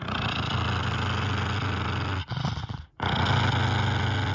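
Pug growling over a dried bone chew in two long, continuous growls broken by a short pause about two and a half seconds in. This is resource guarding, set off by an attempt to take the chew away.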